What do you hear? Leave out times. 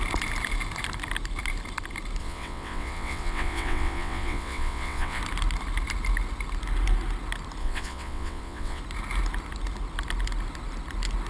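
Skis sliding through snow, a steady swishing with scattered clicks and knocks, under a constant low wind rumble on the helmet camera's microphone.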